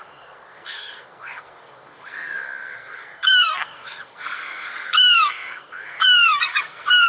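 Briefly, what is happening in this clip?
Gulls calling.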